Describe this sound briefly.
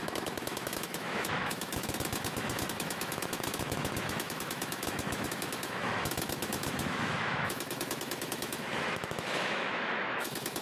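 Several M240 belt-fed 7.62 mm machine guns firing short bursts on a range, one burst after another and often overlapping as more than one gun fires at once.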